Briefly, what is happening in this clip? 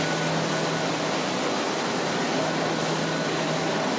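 A Planeta sheetfed offset press line, modified to print metal sheets, running: steady, loud machine noise with a faint constant hum under it.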